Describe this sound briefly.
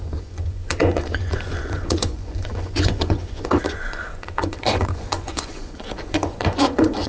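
Hands working a washing machine's rubber door seal back over the lip of the door opening: scattered light clicks and taps, with some soft rubbing of rubber.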